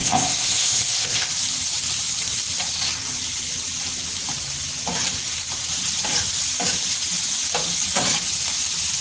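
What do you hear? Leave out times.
Minced beef frying on a tawa.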